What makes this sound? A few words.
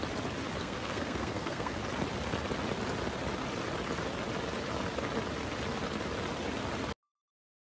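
rain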